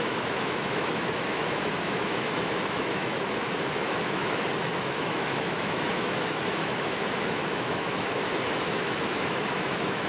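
Whitewater of a steep creek rushing steadily down a narrow rocky drop between boulders.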